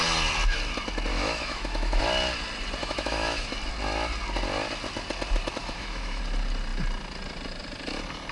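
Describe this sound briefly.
Trials motorcycle engine running at low speed over rocky ground, its pitch rising and falling as the throttle is blipped, with clattering.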